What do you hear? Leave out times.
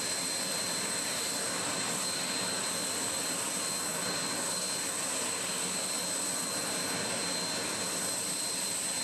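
The twin General Electric CJ610 turbojets of a replica Messerschmitt Me 262 running on the ground.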